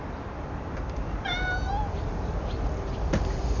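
A cat meows once, briefly, over a faint steady background hum, followed by a single sharp click near the end.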